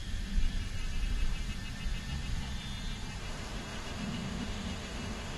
鳳儀橋, 大溪區承恩路 - little village
little village, Bird call, Cicada cry, Traffic sound